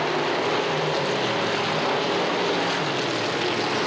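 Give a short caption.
Several dirt-track race car engines running together as the cars lap the oval. The overlapping engine notes keep rising and falling in pitch, with no let-up in loudness.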